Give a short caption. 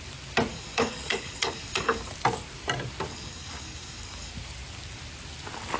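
Steady rain falling, with sharp wooden cracks as small sticks of kindling are cut and broken with a knife.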